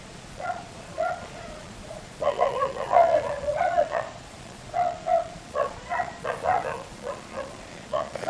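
A dog barking over and over as it chases a cyclist, faint, in irregular runs of short barks with a dense flurry in the middle.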